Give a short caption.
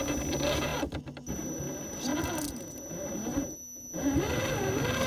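Electric motor and gearbox of an Axial SCX10 Honcho 1/10-scale RC rock crawler whining as it drives, the pitch rising and falling with the throttle.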